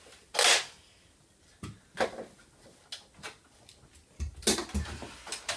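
Handling noises: one sharp knock about half a second in, a few light clicks, then a cluster of knocks and rustling near the end.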